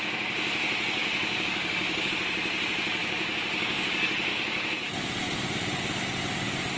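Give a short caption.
Sawmill saw machinery running steadily while balsa logs are worked.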